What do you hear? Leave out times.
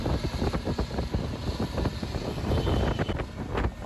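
Ride noise inside a moving auto-rickshaw on a wet road: the small engine's low rumble, the cab rattling with many small knocks, and wind buffeting the microphone.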